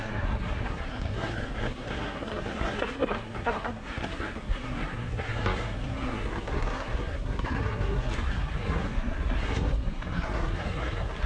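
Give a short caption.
Wind rushing over the microphone as a mountain bike descends a dirt trail at speed, with the tyres rolling and the bike rattling and knocking over bumps.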